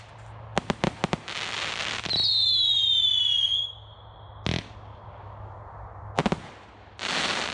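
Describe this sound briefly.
Consumer firework barrage cakes firing. Two long, loud whistles each fall slightly in pitch, and a scattered run of sharp bangs from shots and bursts comes between them, with short bursts of crackling hiss.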